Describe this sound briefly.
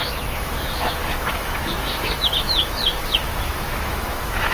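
Small birds chirping in quick bursts of short, sharply falling notes, in three clusters, over a steady low rumble.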